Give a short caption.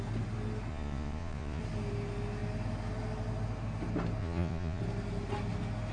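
A JCB 4CX backhoe loader's diesel engine running steadily, heard from inside the cab, with a wavering hydraulic whine that rises and fades as the backhoe arm works. Scattered clunks and knocks come from the bucket digging into soil and stone.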